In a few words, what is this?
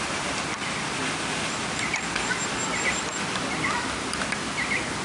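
ambience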